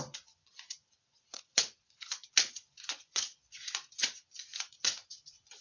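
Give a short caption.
Tarot cards being shuffled by hand: a run of quick papery flicks and slides.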